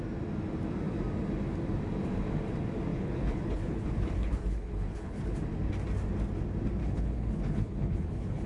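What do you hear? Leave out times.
Airbus A320 touching down and rolling out, heard from inside the cabin over the wing: a loud, steady rumble of engines and landing gear.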